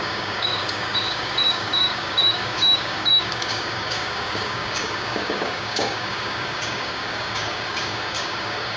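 Induction cooktop's control panel beeping seven times in quick succession, about two beeps a second, as its power is set for heating frying oil. Under it the cooktop's cooling fan runs steadily, and a few faint clicks come later.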